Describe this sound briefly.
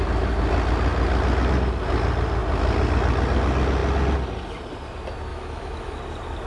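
Mercedes-Benz off-road trial truck's diesel engine working hard under load as the truck climbs a steep mud slope.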